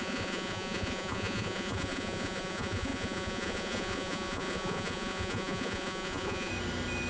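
Steady electrical hum and hiss, with about seven faint clicks scattered through.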